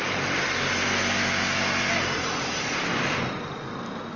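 Interlocking paver block making machine running: loud, dense mechanical noise over a steady hum, which drops off noticeably about three and a half seconds in.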